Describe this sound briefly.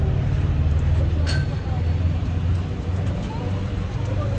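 Road traffic alongside a city sidewalk.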